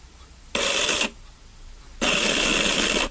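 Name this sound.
servo motor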